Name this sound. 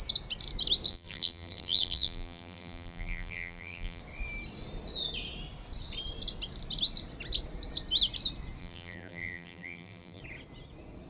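songbird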